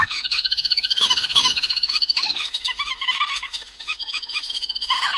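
Recorded call of the cuốc biển, a rail, used as a trapping lure: a long run of rapid, high, repeated short notes, easing briefly about four seconds in before picking up again.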